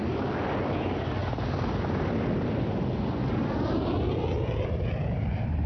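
AH-64A Apache attack helicopter in flight: steady rotor and turbine noise whose tone slowly sweeps as it moves. A short sharp burst comes near the end.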